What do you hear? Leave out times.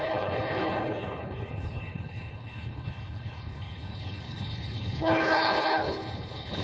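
Norfolk Southern freight train's diesel locomotive air horn, a multi-note chord.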